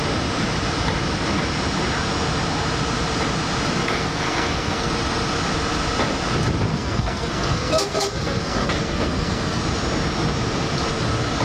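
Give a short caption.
New York City Subway J train running at speed on elevated track, heard from inside the front car: a steady rumble of wheels on rail with a faint steady whine.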